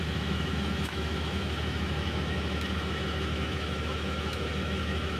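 Steady engine hum, like an engine idling, running without change, with a few faint clicks.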